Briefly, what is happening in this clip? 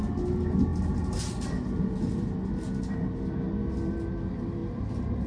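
Interior running noise of a JR East Shonan-Shinjuku Line electric train at speed: steady wheel-and-rail rumble with the whine of the traction motors.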